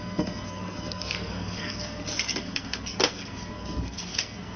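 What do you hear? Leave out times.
ATM's receipt printer pushing out the transaction slip after a cash deposit.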